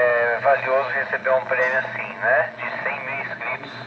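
A man's voice coming in over the loudspeaker of a VHF amateur radio transceiver, with a steady low hum beneath it.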